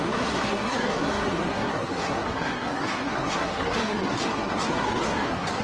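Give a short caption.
Train rolling past, wheels clicking over rail joints with steady rolling noise.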